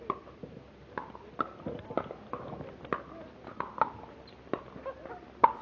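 Pickleball rally: a quick, irregular run of sharp pops from paddles striking the hollow plastic ball and the ball bouncing on the court, one hit about every half second, the loudest near the end.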